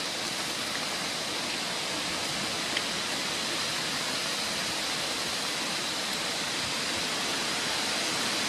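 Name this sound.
hiss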